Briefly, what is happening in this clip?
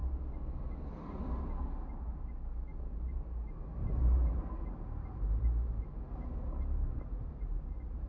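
Low rumble of traffic and the car's own engine heard from inside the cabin while waiting in slow town traffic, swelling in loudness a few times as vehicles move nearby.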